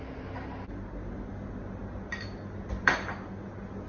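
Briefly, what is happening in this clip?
A whole onion struck by hand on a stone countertop to break it open.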